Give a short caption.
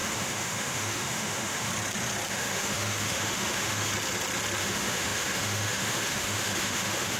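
Mazda 626 V6 DOHC 24-valve engine idling roughly, heard from over the open engine bay, with an uneven low pulsing.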